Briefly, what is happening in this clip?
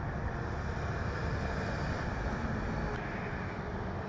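Steady rumble of vehicle engines running, with road and traffic noise.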